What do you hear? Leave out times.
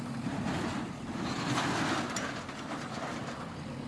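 JCB backhoe loader's diesel engine running steadily.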